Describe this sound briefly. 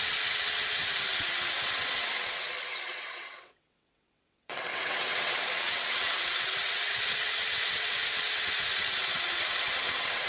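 Corded electric drill, fed through a variable voltage regulator, running with a steady motor whine whose pitch rises as the voltage is turned up and falls as it is turned down.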